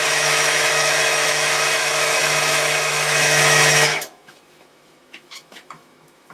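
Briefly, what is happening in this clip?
Milling machine running with a drill in its chuck, drilling an aluminium sphere.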